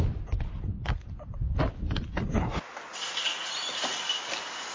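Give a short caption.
Running footsteps slapping on concrete and wall tops, with wind rumbling on a body-worn camera during a first-person parkour run.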